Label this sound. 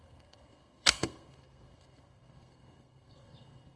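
knock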